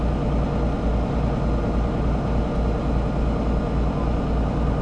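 Semi-truck's diesel engine running steadily at low revs, a deep, even rumble.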